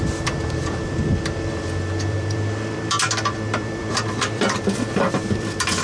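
Socket ratchet on a long extension clicking in short quick runs and single clicks as it undoes the last oil pan bolt, with a low steady hum in the background for a couple of seconds near the middle.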